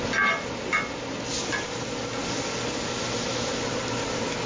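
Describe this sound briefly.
Cabbage-and-egg toast patties frying in butter on a flat steel griddle, a steady sizzle, with a metal spatula now and then knocking and scraping on the plate.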